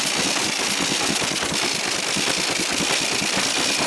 This is a combination of a percussion ratchet and a spinning cloth belt. It can be used as a sound for a toy or any fun whirring thing.